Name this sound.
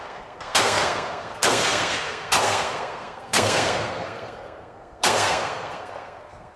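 gunshot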